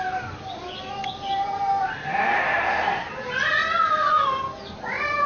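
Several drawn-out animal calls in a row, each a single pitched cry rising and falling, with a short scratchy rub of a marker on a whiteboard about halfway through.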